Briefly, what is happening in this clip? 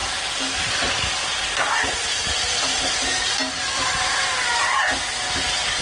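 Raw chicken pieces sizzling in hot oil in a metal kadai, with a steady frying hiss. A metal spatula stirring them scrapes and knocks against the pan several times.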